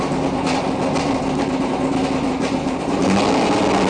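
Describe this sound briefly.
Honda New Civic TC2000 race car engine running near idle, steady.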